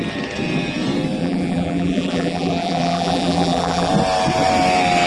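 ATV (quad bike) engine revving under load on a sandy uphill climb. The pitch wavers and the sound grows louder, then cuts off abruptly near the end.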